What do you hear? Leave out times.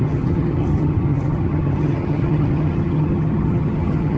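Car engine and tyre noise heard from inside the cabin while driving steadily along a road.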